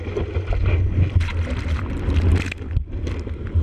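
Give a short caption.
Seawater splashing and rushing over a surfboard-mounted action camera as a surfer paddles out through broken surf.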